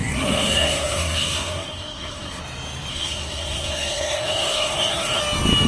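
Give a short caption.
Freewing mini MiG-15's 64 mm electric ducted fan whining in flight, its pitch rising and falling as the throttle and passes change.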